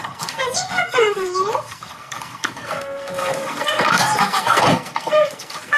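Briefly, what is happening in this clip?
A cardboard box being torn open and a plastic case handled.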